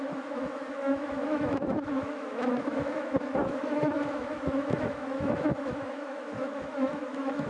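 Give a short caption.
Honeybees buzzing in a dense, steady hum around an open box hive, the colony stirred up as its frames are lifted out.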